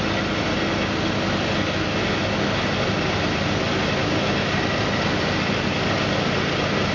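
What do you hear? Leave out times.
Two-stage snow blower engine running steadily under load while its upgraded impeller throws wet snow, an even, unbroken drone.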